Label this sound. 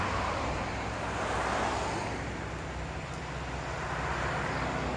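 train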